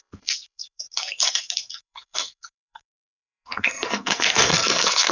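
Plastic candy wrappers crinkling as they are handled: scattered small crackles at first, then a dense, louder run of crinkling from about four seconds in.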